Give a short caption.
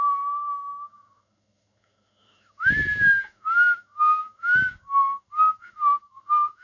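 A man whistling with pursed lips: five short phrases of quick notes with pauses between, each phrase starting on a higher note and dropping to a lower one.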